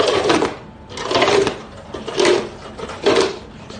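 Clear plastic cups clattering and rattling as they are set into a stacked cup pyramid, in short bursts about once a second.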